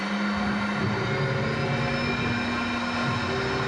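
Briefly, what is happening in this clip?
Phantom CNC router spindle spinning back up as a paused program resumes.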